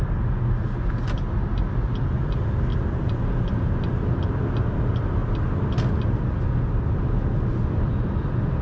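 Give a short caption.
Steady highway road noise inside a Chevrolet Malibu 1.35T's cabin at around 95 to 110 km/h: low tyre and engine rumble.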